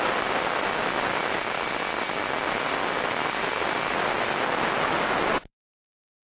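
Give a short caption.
Amateur radio receiver hiss between transmissions on the space-station contact.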